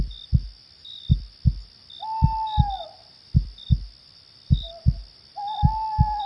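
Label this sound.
heartbeat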